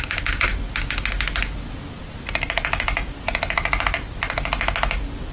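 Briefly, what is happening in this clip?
Typing on a Poseidon65 (BM65) mechanical keyboard fitted with Moondrop Tessence switches and Domikey x Glove Fading Cherry-profile dye-sub keycaps.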